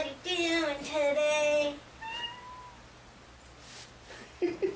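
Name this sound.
woman singing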